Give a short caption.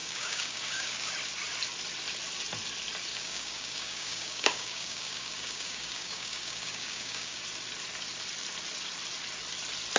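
Chicken thighs sizzling steadily as they brown in butter and olive oil in a skillet.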